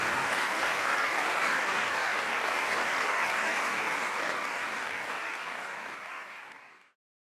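Audience applauding after the speaker's thanks, a steady clapping that fades out about five to seven seconds in and then stops.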